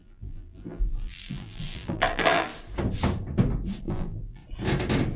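Irregular knocks and scraping as a plywood lining panel is shifted and pressed into place against a van's sheet-metal cargo wall, with a stretch of scraping about a second in.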